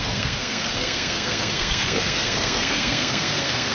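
Steady rushing hiss with no clear pitch, a little louder in the middle.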